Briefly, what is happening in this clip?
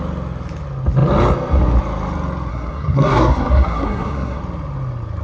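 Audi SQ7's twin-turbo 4.0 V8 through a resonator-deleted exhaust (CTS Turbo resonator deletes, factory downpipes and cat-back).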